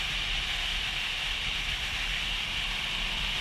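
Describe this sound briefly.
Motorcycle at highway speed: steady wind rush over the microphone with the engine running underneath.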